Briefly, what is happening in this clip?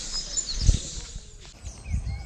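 Small birds chirping in short repeated calls.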